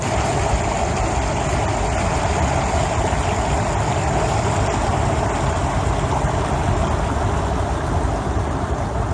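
Steady outdoor rushing noise without distinct events, growing a little louder and brighter about half a second in.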